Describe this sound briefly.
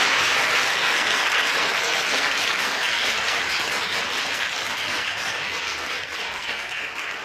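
Audience applauding.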